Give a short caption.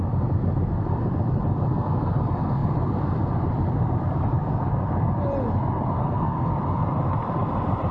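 Steady road and engine noise inside a car cruising on a freeway at about 65 to 70 mph.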